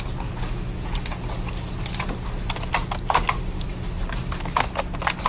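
Typing on a computer keyboard: irregular keystrokes, a few clustered together about halfway through, over a low steady hum.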